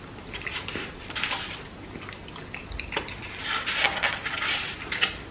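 A person chewing and biting food close to the microphone, chicken and baked potato, with scattered short clicks. The eating noise is busiest and loudest about three and a half to four and a half seconds in.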